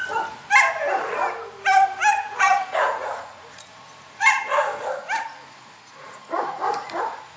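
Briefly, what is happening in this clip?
A dog barking and yipping in short bursts, again and again, with pauses between clusters of calls.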